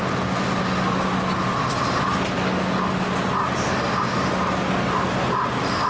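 Model railway steam locomotive and goods train running slowly along the layout, heard as a steady hum, with a regular soft beat about twice a second from about two seconds in, over the constant murmur of an exhibition hall crowd.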